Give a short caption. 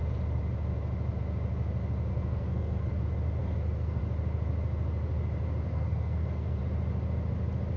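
Steady engine and road drone of a moving vehicle heard from inside the cabin on a highway.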